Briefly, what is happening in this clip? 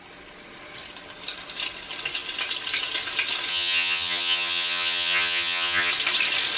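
Chicken tenders deep-frying in hot oil, about 350 °F, in an enameled cast-iron pot.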